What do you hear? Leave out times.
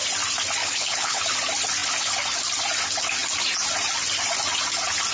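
Water trickling and splashing steadily from a small tiered garden fountain.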